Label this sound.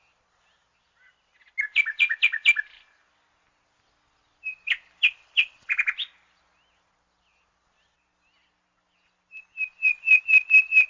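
bird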